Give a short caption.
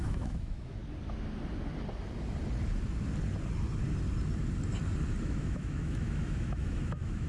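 Steady wind buffeting the microphone, a loud low rumble.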